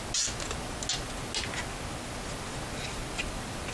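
Handling noise from a calculator's plastic back case: a brief scrape just after the start, then a few light clicks over the next second or so, and a couple of faint ticks later.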